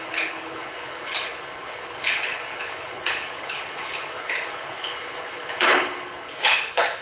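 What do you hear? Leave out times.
Metallic clicks and ticks of a scoped bolt-action rifle being handled.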